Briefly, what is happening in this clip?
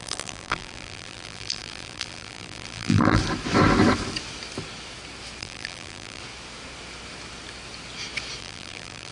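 Knife blade shaving a piece of wood.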